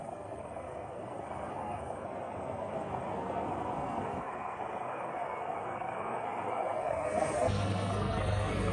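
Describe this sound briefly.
Helicopter rotor and engine noise, a steady rushing drone.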